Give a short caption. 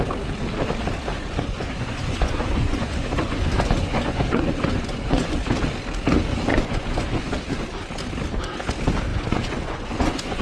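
Specialized Status full-suspension mountain bike descending a rocky forest trail at speed: a continuous rattle of knobby tyres over dirt and loose stones, dense with knocks and clatter from the bike as it runs over rocks.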